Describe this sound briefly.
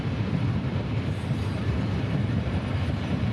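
Loaded freight wagons rolling steadily along the track, a continuous rumble of wheels on rails with brief faint wheel squeals.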